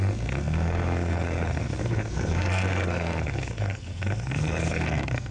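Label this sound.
scooter engine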